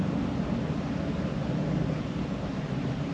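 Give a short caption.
Steady low hum with an even hiss inside a car cabin, the background noise of the car's running engine or ventilation, holding level without change.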